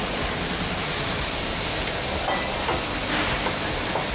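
Pork and vegetables frying in a pan over a gas burner, a steady hiss, with a few light taps of utensils.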